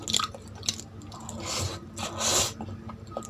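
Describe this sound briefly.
Close-miked chewing and biting of a piece of curried chicken and rice eaten by hand, with many small sharp, irregular crunches and clicks.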